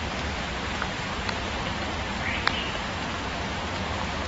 Morning in the mountains, Bird sounds, Traffic Sound, raindrop
Zoom H2n MS+XY
Puli Township, 水上巷